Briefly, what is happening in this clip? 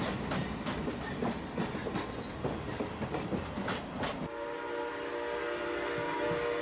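Passenger cars rolling past close by, their wheels clicking over the rail joints.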